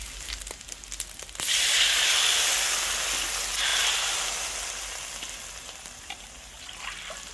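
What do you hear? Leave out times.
Chopped shallots, garlic, dried anchovies and dried shrimp sizzling in oil in a wok while a metal spatula scrapes and taps against the pan.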